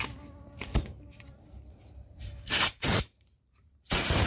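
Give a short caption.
Compressed air from a blow gun hissing through the port of a small motorcycle cylinder head: two short blasts.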